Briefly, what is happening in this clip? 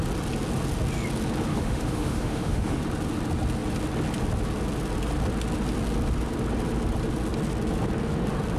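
Steady road and tyre noise heard from inside a car driving on a wet road in rain.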